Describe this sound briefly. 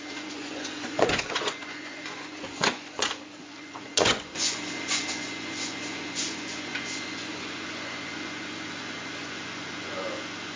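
A steady mechanical hum with a few fixed tones.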